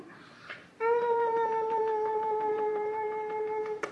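A long, steady, high-pitched hummed note from a voice, held for about three seconds after a short pause, with light kissing smacks on a baby's cheek.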